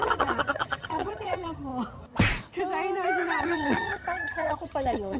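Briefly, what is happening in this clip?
Women laughing and chattering without clear words.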